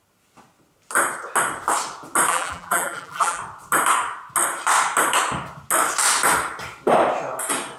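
Table tennis rally: a plastic ball struck by the bats and bouncing on the table in a quick, regular run of sharp clicks, about two to three a second, each ringing briefly in the room. The rally starts about half a second in.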